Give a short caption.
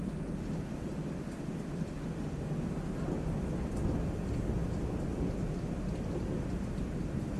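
Thunderstorm at night: steady rain falling.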